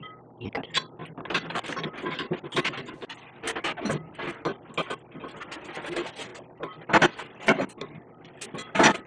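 CO2 regulator's brass inlet fitting being threaded onto an aluminium CO2 canister's valve and tightened with an adjustable wrench: irregular metallic clicks, clinks and scraping, with a few sharper knocks near the end.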